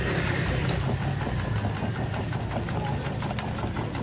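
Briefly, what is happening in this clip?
An engine idling steadily.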